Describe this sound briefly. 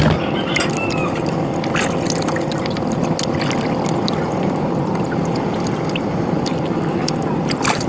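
Water lapping and trickling against a small outrigger boat's hull.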